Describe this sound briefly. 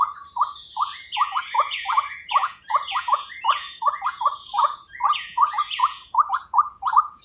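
White-breasted waterhen (ruak-ruak) calling.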